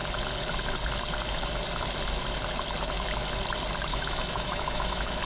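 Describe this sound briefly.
Spring roll deep-frying in the hot oil of an electric deep fryer: a steady sizzle full of small crackles and pops, with a few louder pops.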